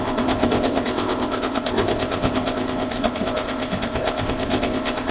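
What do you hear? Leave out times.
Domestic sewing machine running steadily at speed for free-motion stitching, its needle going in a rapid, even rhythm over a steady motor whine.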